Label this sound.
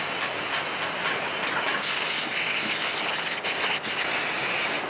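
spray can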